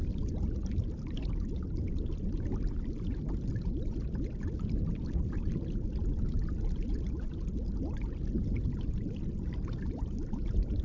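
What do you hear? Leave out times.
Steady, muffled rush of running water, deep and unchanging, with faint crackling ticks above it.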